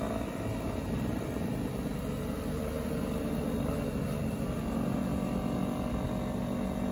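Dirt bike engines running steadily at cruising speed, heard from on board one bike, with a second bike riding just ahead.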